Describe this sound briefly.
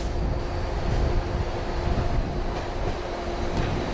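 Shinano Railway 115-series electric train running past on the near track.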